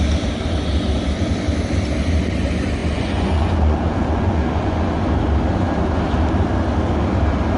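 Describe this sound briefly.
Fan-type snowmaking gun running: a steady rushing noise with a deep rumble beneath.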